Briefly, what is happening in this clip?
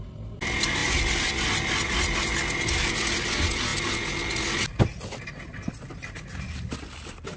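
Factory machinery in turn.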